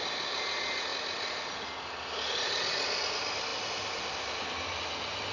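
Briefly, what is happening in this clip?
Radio-controlled Mercedes-Benz six-wheel tipper truck running.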